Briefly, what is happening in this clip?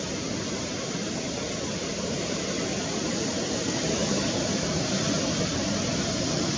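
Steady rushing noise of wind and sea surf.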